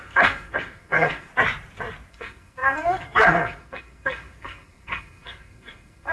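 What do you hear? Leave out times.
Pit bull vocalizing while it hangs from a rope toy by its jaws.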